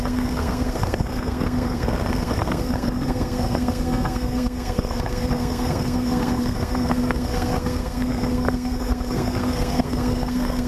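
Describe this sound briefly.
Blade 350QX quadcopter's electric motors and propellers humming at a steady pitch as it hovers, with wind rushing over the microphone.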